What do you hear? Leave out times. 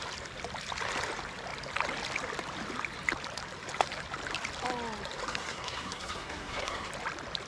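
Small waves lapping and trickling around a camera sitting at the surface of shallow sea water, with many small splashes and ticks.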